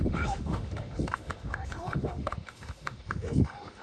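A pony walking on a tiled walkway, its hooves clip-clopping in short sharp knocks, under people's voices.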